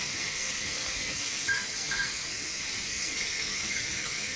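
Kitchen tap running in a steady hiss as hands are rinsed under the stream. Two short, faint high sounds come about two seconds in.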